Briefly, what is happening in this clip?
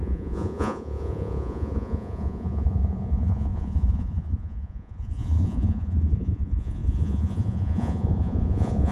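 E85-tuned 2011 Chevy Caprice's 6.0L LS V8, breathing through long-tube headers and a Solo Performance exhaust, being free-revved with the car standing still.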